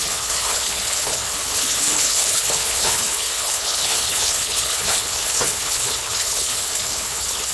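Chopped onions with tomato paste and spices sizzling in hot oil in a nonstick frying pan, stirred with a wooden spoon, with a few faint scrapes of the spoon against the pan.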